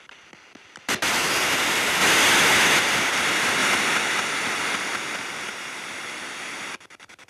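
SP7 spirit box radio scanner: its quick, quiet sweep ticking gives way about a second in to a burst of loud radio static. The static fades slowly and cuts off suddenly near the end, when the rapid ticking of the sweep comes back.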